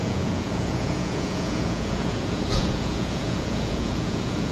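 Buick Electra 225 engine idling: a steady low rumble with hiss, and a single short click about three seconds in.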